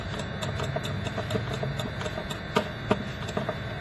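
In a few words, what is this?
computer mouse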